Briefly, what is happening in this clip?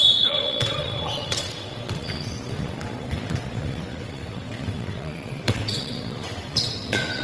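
Basketball game play in a gymnasium: a ball bouncing on the hardwood floor in repeated short thuds, under indistinct shouts and chatter from players and onlookers, echoing in the large hall.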